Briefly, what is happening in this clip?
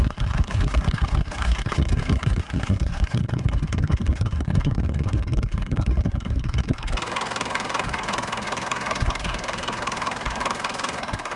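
Ford 5000 tractor's four-cylinder diesel engine running steadily at idle.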